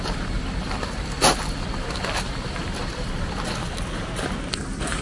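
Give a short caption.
Footsteps on a gravel path with a steady low rumble underneath and faint distant voices.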